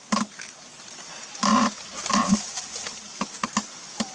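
A long-tailed macaque foraging on dry leaf litter: short crackles and rustles of dry leaves under its hands and feet, with two louder, short grunt-like animal sounds about two seconds in.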